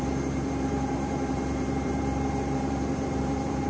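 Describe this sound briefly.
Samsung WW10H9600EW front-loading washing machine spinning at high speed.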